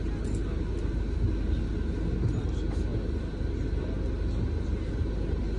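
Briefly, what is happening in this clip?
Steady low rumble of a double-decker bus, heard from inside on the upper deck, with a few brief light knocks.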